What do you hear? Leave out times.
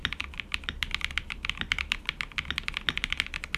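Fast, continuous typing on an Akko ACR Pro 75 mechanical keyboard fitted with Tescee Ice Candy switches lubed with Krytox 205g0 and 105, Akko ASA-profile keycaps and lubed, tuned stabilizers. A dense run of keystrokes, broken by a few brief pauses.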